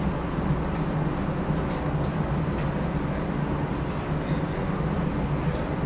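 New Orleans streetcar running along its rails: a steady low hum and rumble, with a sharp click at the very start and a few faint knocks later on.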